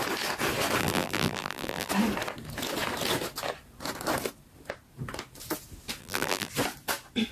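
Dried fruit and vegetable chips pouring out of a crinkly plastic bag onto a wooden tray: a dense run of rustling and crackling for about four seconds, then scattered crinkles and light taps as the last pieces settle.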